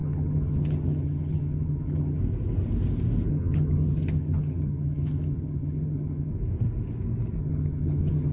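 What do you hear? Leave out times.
Steady low rumble of a car's engine and road noise heard from inside the cabin while driving, with a few faint clicks.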